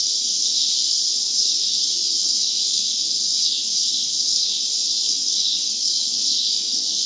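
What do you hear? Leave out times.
A chorus of many cicadas calling from a tree, one steady, high-pitched buzzing drone that never breaks.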